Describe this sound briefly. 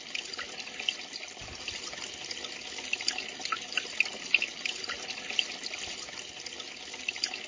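Small stony mountain stream trickling faintly, with many small quick drips and plinks of water over the rocks.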